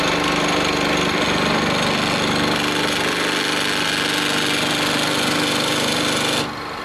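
A workshop machine tool running steadily as it cuts into a steel gun part clamped in a vise, a dense mechanical whirr with a steady hum. It stops abruptly near the end.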